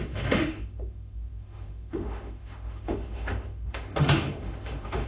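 Handling noises from a plastic filter housing and filter cartridge: about a second of scraping and clatter, then scattered knocks and rustles, the sharpest a little under four and a half seconds in.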